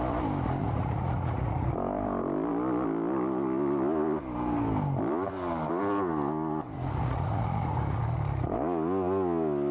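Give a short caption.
Motocross bike engine revving up and dropping off over and over as the rider works the throttle and gears around the track.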